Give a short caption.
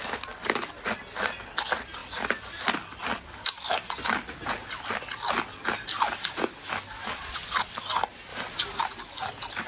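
Matcha-coated ice being bitten and chewed close to the microphone: a dense, irregular run of sharp crunches.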